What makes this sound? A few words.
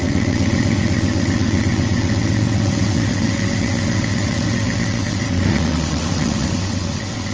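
truck exhaust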